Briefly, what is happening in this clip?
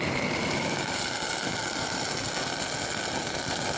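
Beef burger patty sizzling on a hot stone slab over an open wood fire, with the fire crackling and popping.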